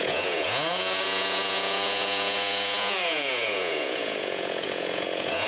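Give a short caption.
Husqvarna 257 two-stroke chainsaw held at full throttle and cutting through a log.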